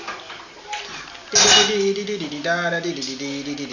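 Tableware clinking, with a sudden sharp clink about one and a half seconds in. A voice without words follows until near the end.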